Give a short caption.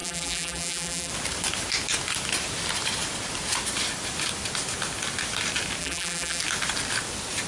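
Folded origami paper crinkling and crackling faintly under the fingers as small mountain folds are pinched into the model.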